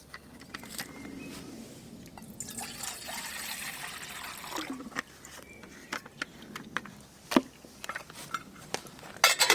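Water poured into an empty stainless steel camping saucepan for about two seconds, filling it for a parboil. Near the end, a quick run of metal clinks as the lid is set on the pan.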